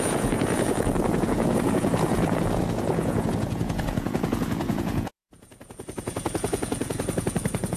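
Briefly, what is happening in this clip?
Helicopter rotor chopping in rapid, even beats.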